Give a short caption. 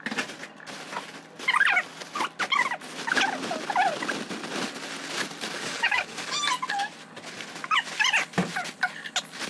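A thin plastic bag crinkling and rustling as bean sprouts and herbs are shaken out of it onto a plate.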